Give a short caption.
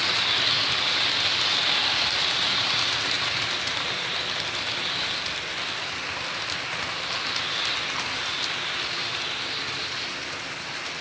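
HO scale freight cars rolling past on plastic-roadbed sectional track: a steady hissing rumble of small metal wheels on the rails, with a couple of faint clicks at rail joints.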